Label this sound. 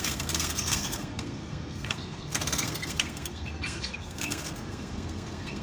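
bird cage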